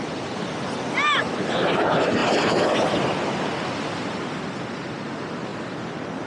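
Ocean surf washing up onto the sand, with a louder wave surge about two seconds in. A single short bird call sounds just before the surge.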